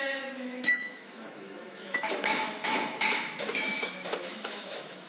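Hand tools clinking against the metal of a Tata Ace Mega engine as it is being unbolted: a string of sharp metallic clinks, irregular and several about half a second apart.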